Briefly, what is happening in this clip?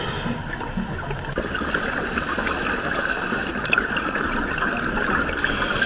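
Underwater sound of a scuba diver breathing through a regulator: a constant rush of water and bubble noise.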